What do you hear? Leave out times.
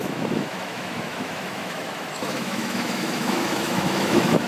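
Golf carts driving along a street: a steady motor hum with bursts of rattling and clatter several times over.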